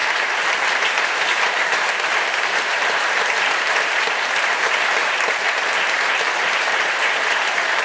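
Audience applauding steadily: dense clapping from many hands, unbroken throughout.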